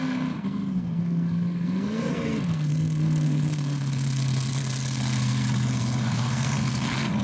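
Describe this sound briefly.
Mega truck's engine revving hard, its pitch rising and falling repeatedly as the throttle is worked. Later it settles into a steady, high-revving run.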